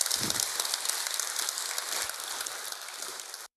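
Audience applauding steadily in a lecture room, cut off abruptly near the end.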